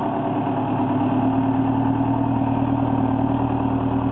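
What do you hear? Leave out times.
4BT Cummins four-cylinder turbo diesel in a 1954 Chevy pickup, running at a steady low speed under load as the truck climbs a hill.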